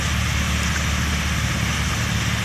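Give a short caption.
An off-road vehicle's engine idling steadily, with an even rushing hiss over it.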